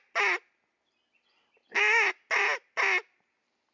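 Duck call blown in a basic three-note cadence. In the first half-second, the last two notes of one series; about two seconds in, three quacking notes, the first longest and each one shorter, cut off cleanly between notes.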